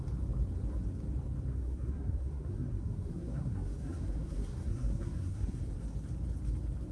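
Steady low rumble of a car's engine and tyres heard from inside the cabin as the car rolls slowly along.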